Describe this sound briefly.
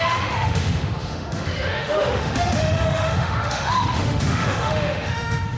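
Volleyball play in a gymnasium: the ball struck and bouncing again and again, with players' and spectators' voices throughout, echoing in the large hall.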